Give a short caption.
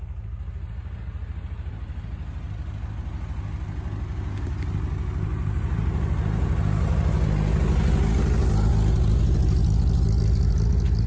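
1967 GAZ-69's four-cylinder side-valve petrol engine pulling the jeep through snow on a forest track, loud and close.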